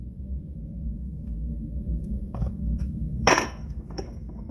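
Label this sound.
cut-off saw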